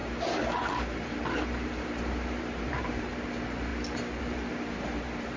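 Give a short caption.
Wooden fork scraping and rubbing across a textured plate while gathering leftover noodles.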